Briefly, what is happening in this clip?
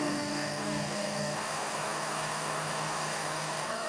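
Small battery-powered electric oil extraction pump running steadily, sucking used engine oil up out of a marine diesel through the dipstick tube and pushing it into a container. The steady whirr changes pitch abruptly a few times.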